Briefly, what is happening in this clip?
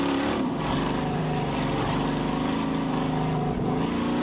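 Race Jeep's 560-horsepower engine running through Dynomax Race Bullet mufflers, heard on board, its pitch rising and falling again and again as the throttle is worked around the dirt course.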